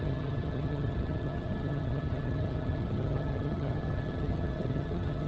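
Helicopter in flight heard from inside the cabin: a steady engine whine over a dense, fast-pulsing low rotor noise.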